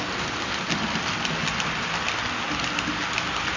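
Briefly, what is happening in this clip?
Model train running on the layout track, a steam locomotive model of class 39 pulling passenger coaches: a steady rolling hiss of wheels on rail with many small clicks. It grows louder as the coaches pass close by.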